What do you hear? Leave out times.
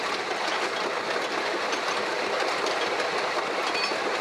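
1883 Hunslet narrow-gauge steam locomotive running along the line, heard from its tender: a steady clatter of wheels on rail, mixed with many small clicks and rattles.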